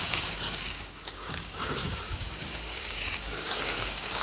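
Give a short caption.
Leaves and branches rustling and brushing close to the microphone as someone pushes through dense brush.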